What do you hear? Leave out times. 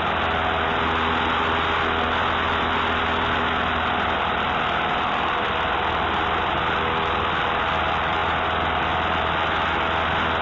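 Citabria tow plane's piston engine and propeller running steadily at high power during an aerotow climb, heard from inside the cabin.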